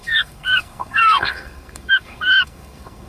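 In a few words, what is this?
magpie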